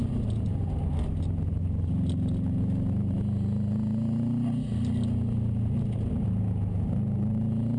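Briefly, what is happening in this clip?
Subaru WRX STI's turbocharged flat-four engine, heard from inside the cabin, revving up and dropping back over and over as the car is driven hard through an autocross course.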